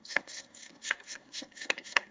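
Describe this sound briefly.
Metal parts of an antique blower being handled by hand during reassembly: small clicks, taps and scrapes as the cast-iron pulley is fitted on the shaft and a pin is worked in at its hub.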